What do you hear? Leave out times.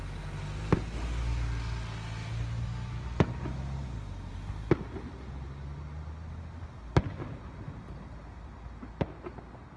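Fireworks bursting.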